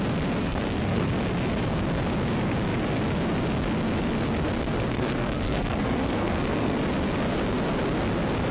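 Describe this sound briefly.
Heavy wind buffeting on a motorcycle-mounted camera's microphone at riding speed, with the Honda CBR 600's inline-four engine running underneath.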